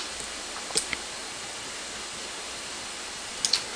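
A few faint, sharp clicks, about a second in and again near the end, over a steady low hum and hiss from the recording setup. The clicks come while a line is being drawn on the screen.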